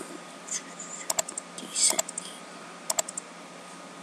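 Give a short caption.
Computer mouse buttons clicking.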